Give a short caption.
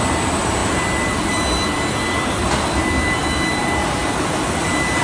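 Steady machinery noise from a robotic truck-cab body-shop line: an even rushing hum with faint, thin, high steady whines over it.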